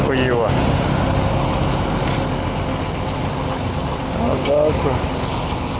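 Steady low rumble of road traffic: vehicle engines running as a truck and a motorcycle move along a dirt road.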